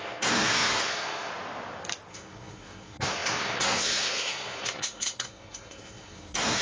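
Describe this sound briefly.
Rossi Circuit Judge revolving carbine firing 3-inch .410 shotgun slugs.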